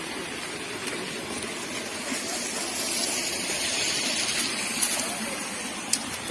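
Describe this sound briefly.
Water running in a shallow ditch beside the path.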